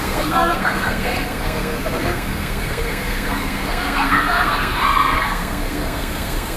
Southeast Asian labor holiday gathering shops and streets, Sony PCM D50 + Soundman OKM II